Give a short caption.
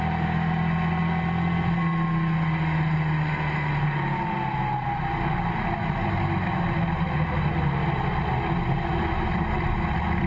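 Legends race car engine, heard from inside the cockpit, running hard and steadily as the car drives from pit road onto the track.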